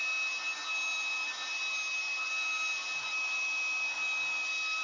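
Electric hot-air blower running steadily as it blows hot air onto gummy bears to melt them, a constant airy rush with a high, steady whine.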